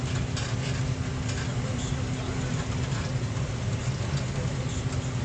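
Combine harvester running steadily under harvest load, heard from inside the cab: a constant low engine and machinery drone with a steady hum.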